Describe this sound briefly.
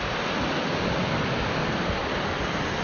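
Small waterfalls and cascades on a spring-fed mountain creek: a steady rush of falling, churning water.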